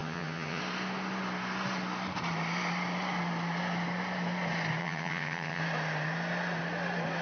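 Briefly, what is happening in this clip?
Jeep engine held at steady high revs under load as it climbs a steep trail, a droning note that shifts a little up and down in pitch.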